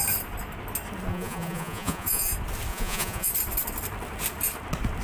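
Plastic bubble wrap crinkling and rustling in short, irregular bursts as it is handled inside a cardboard box.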